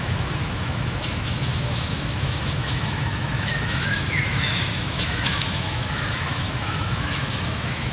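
Forest ambience: a high, buzzing trill comes in three bursts of one to two seconds, over a steady low rumble.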